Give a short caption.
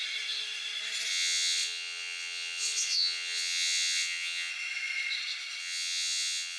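Japanese tit calls.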